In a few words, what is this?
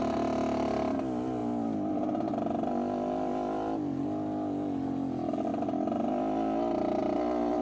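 motorcycle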